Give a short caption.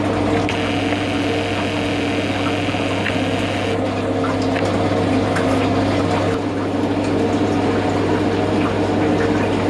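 Apple brandy distillate from a copper pot still trickling through a funnel into a glass jug, over a steady low hum. Occasional small sharp clicks throughout.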